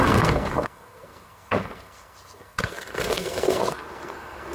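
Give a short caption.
Mountain bike riding over wooden plank ramps and a dirt trail: tyres rattling and knocking on the boards.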